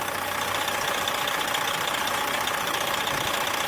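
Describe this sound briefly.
Detroit Diesel Series 60 11.1-litre inline-six diesel engine idling steadily, with a few brief knocks late on.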